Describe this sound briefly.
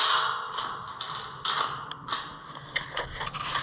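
Metal chain rattling and clinking against a steel tube gate as it is handled.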